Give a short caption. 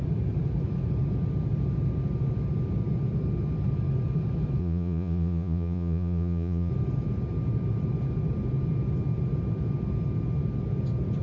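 Loud, steady cabin noise of an Embraer E190 airliner climbing after takeoff: a deep rumble of its GE CF34 turbofan engines and the airflow.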